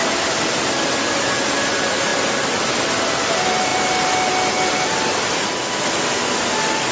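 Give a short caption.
Steady, loud rush of a waterfall: water falling and churning in an even roar with no let-up.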